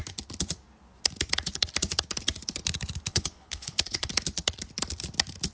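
Fast typing on a computer keyboard: quick runs of key clicks with a couple of brief pauses.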